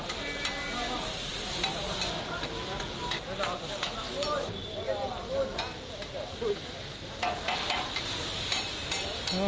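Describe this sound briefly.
Meat frying on a hot griddle, sizzling steadily, with metal spatulas scraping and clanking against the cooking plate many times throughout.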